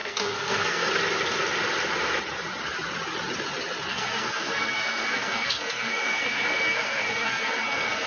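Bosch 450 W electric hand mixer running steadily, its beaters whisking egg whites in a plastic measuring jug and beating them into a stiff white foam. A thin high whine joins the motor's steady sound about halfway through.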